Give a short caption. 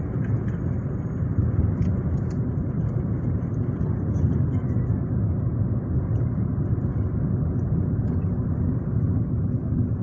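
Steady low rumble of a car's engine and tyres heard from inside the moving car's cabin.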